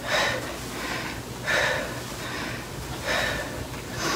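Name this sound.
breathing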